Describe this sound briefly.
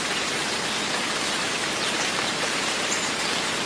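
Steady rain falling: an even hiss with faint scattered drops.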